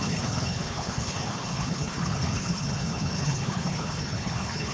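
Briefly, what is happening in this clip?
Steady low rumbling background noise with a faint, steady high-pitched whine above it.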